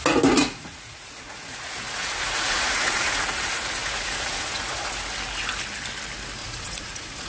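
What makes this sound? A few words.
pouring water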